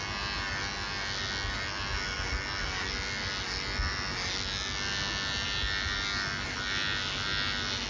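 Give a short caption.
Electric pet grooming clippers running steadily, with a couple of faint knocks.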